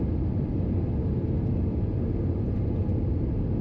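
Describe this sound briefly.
Cabin noise inside an Airbus A321-211 on descent: the steady low rumble of its CFM56 engines and the airflow past the fuselage.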